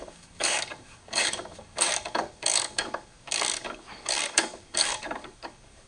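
Hand socket ratchet clicking in repeated back-and-forth strokes as it turns a bolt on the motorcycle frame. About eight runs of rapid clicks come roughly one every 0.7 seconds, trailing off into a few faint ticks near the end.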